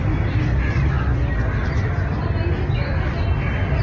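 Birds calling now and then, short chirps and caws, over a steady low rumble.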